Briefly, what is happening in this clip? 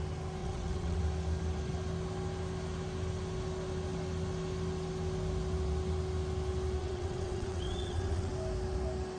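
Fire truck's engine and water pump running steadily under load, a constant low drone with a rushing hiss of water from the hose stream.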